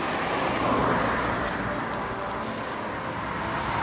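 A car on the move: steady rushing road and wind noise that swells and eases.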